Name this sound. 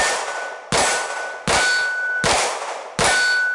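pistol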